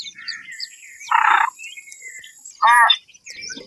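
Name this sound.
white ibis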